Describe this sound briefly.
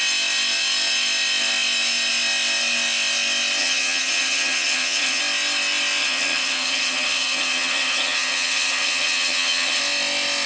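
Raimondi Jollyna tile saw running steadily, its motor-driven blade grinding a 46° bevel along a ceramic tile strip with a high, even whine.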